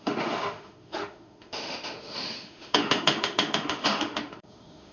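Stainless ladle stirring and scraping through soupy rice in a cooking pot in a few short strokes. Then, about three seconds in, a rapid run of sharp clicks, about six a second, for a second and a half.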